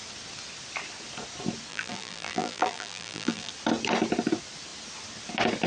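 A small plastic Littlest Pet Shop figure handled and set down on a hard, glossy tabletop: scattered light clicks and taps, then two quick runs of clicks, about four seconds in and again near the end.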